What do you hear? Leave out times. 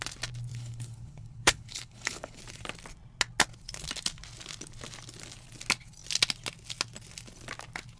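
Blocks of gym chalk crushed and crumbled by hand.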